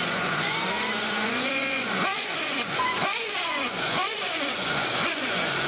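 Traxxas Slash RC short-course trucks racing, their motors whining up and down in pitch over and over, about once a second, as they accelerate and brake around the track.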